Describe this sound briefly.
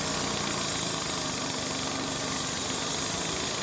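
Diesel walk-behind concrete saw running steadily, its blade cutting through a concrete slab: a continuous engine drone under a high grinding of the blade in the concrete.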